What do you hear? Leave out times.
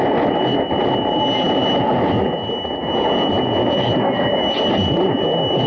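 Shortwave receiver tuned to a weak station on 4865 kHz in the 60 m tropical band with the narrow filter: muffled, fluttering static and noise with a steady high-pitched heterodyne whistle.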